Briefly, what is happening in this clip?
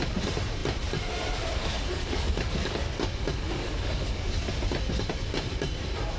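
Container wagons of a freight train rolling past close by: a steady low rumble of steel wheels with constant clickety-clack over the rail joints.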